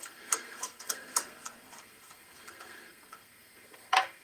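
Ratchet wrench clicking in a few short strokes on the head bolts of a single-cylinder flathead engine as they are checked for tightness, then a single louder knock about four seconds in.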